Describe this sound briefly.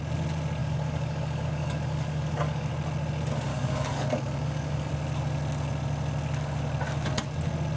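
Excavator diesel engine running steadily, with irregular sharp knocks and cracks from concrete rubble being broken in a Baughans 18-inch hydraulic bucket crusher.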